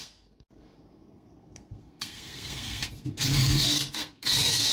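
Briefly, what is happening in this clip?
DeWalt 20V XR cordless drill turning a hole saw into a door, cutting the lock holes.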